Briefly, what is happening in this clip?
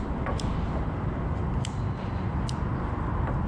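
Plastic clicks, taps and scrapes of an impact wrench's housing halves and internal parts being handled and fitted together, with a steady low rumble underneath.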